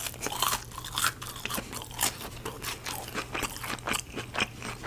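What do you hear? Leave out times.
Curly fries being chewed close to the microphone: many small, sharp crunches in an irregular run.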